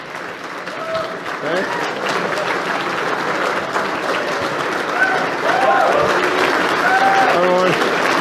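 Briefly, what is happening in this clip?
A large audience applauding.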